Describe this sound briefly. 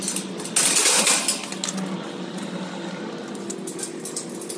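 Small screws and nuts clicking and rattling against galvanized steel greenhouse frame pieces as they are fitted by hand, in scattered clusters.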